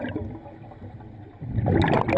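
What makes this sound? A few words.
scuba bubbles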